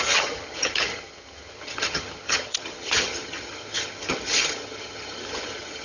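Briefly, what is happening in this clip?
Rustling and scraping of a fabric bag being handled and opened by hand, in bursts, with a few sharp clicks in between.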